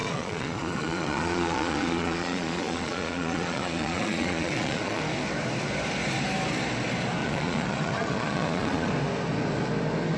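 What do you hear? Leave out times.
A pack of 358 modified dirt track race cars running at racing speed, their V8 engines making a loud, continuous drone that rises and falls as the cars pass.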